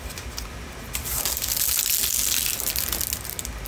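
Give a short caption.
A snack wrapper being torn open and crinkled by hand.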